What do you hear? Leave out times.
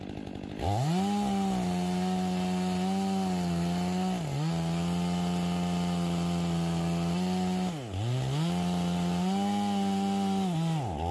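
Two-stroke gas chainsaw at full throttle cutting into a large upright log, its engine note sagging briefly under load several times.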